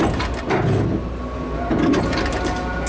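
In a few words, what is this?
tram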